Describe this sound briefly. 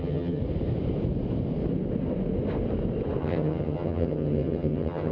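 California Screamin' steel roller coaster train running at speed along its track, heard from the front seat as a loud, steady rush of wind on the camera microphone over the rumble of the wheels.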